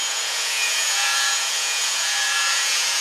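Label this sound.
electric motor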